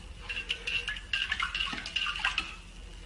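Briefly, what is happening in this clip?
A dog pawing and nosing at the water in its bowl: splashing and paw scrapes against the bowl.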